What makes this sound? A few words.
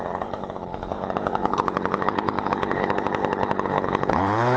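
chainsaw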